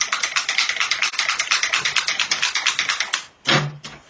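A paint bottle being shaken: a fast, even rattle of about eight or nine clicks a second that stops a little before the end, followed by one short clack.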